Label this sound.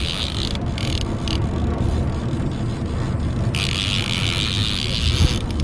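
fishing reel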